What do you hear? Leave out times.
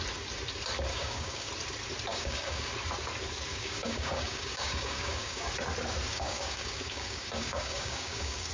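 Chopped leeks, carrots and chicken sizzling in butter and olive oil in a pot, with a steady frying hiss. A utensil clinks and scrapes against the pot as the vegetables are stirred.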